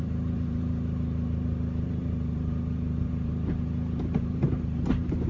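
Toyota Corolla TSport's engine idling steadily, heard from inside the cabin. In the last second and a half come several short clicks and clunks, which fit the manual gear lever being snicked through the gates of its quick-shift linkage.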